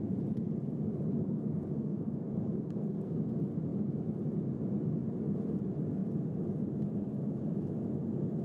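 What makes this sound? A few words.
jet engine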